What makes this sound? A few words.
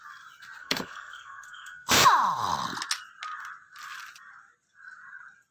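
impact wrench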